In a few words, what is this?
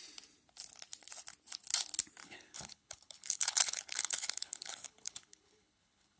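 card pack wrapper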